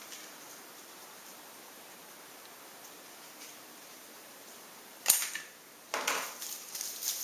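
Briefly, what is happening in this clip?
Plastic film wrapping crinkling and tearing as it is pulled off a small package by hand.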